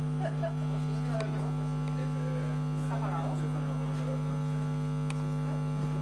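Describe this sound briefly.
Loud, steady electrical mains hum from the PA sound system, a low buzzing tone with many overtones: a fault in the sound system that drowns out the talk. Faint voices are just audible beneath it.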